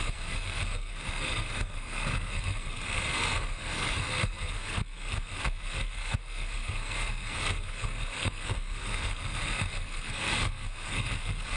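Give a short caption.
Offshore performance powerboat running at speed: loud, steady engine noise mixed with rushing wind over the deck-mounted camera.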